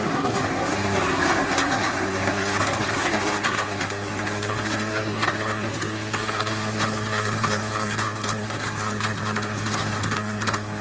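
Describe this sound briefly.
Fiat 110-90 turbo tractor's six-cylinder turbo diesel engine running under load.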